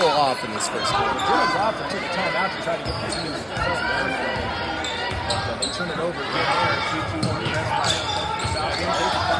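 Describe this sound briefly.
Basketball game in a gymnasium: spectators' voices chattering throughout, with a basketball bouncing on the hardwood court.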